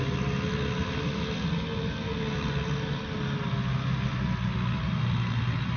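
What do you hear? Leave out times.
Tractor engine running steadily under load, with a faint whine that wavers slightly in pitch.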